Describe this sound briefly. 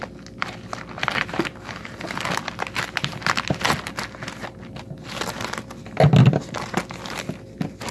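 Grey plastic mailer being torn open and handled.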